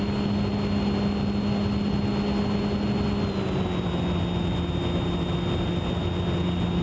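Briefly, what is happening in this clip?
Electric E-flite Park 480 motor and propeller of a HobbyZone Super Cub model plane running steadily in flight, heard from the plane's onboard camera with a constant rush of wind.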